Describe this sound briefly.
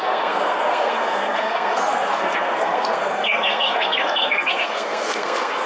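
Outdoor bush ambience.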